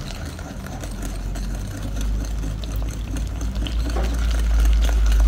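Wire whisk stirring beaten egg into creamed butter and sugar in a glass bowl: faint quick scraping and patter, with a low rumble building after about two seconds.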